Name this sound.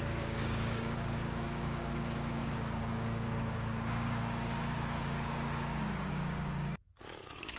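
lawn mower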